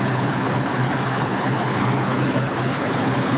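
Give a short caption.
R142 New York City Subway train entering a station on a curve.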